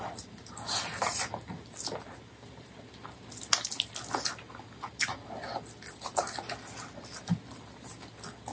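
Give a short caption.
Close-miked chewing and wet lip-smacking of someone eating rice and spicy pork curry by hand.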